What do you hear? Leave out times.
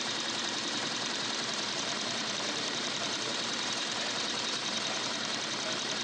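Dürkopp Adler 204-370 extra-heavy triple-feed sewing machine stitching thick webbing at a steady high speed.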